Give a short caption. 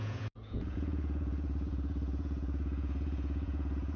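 Oliver 1850 tractor engine pulling steadily under heavy load with a moldboard plow in tough sod.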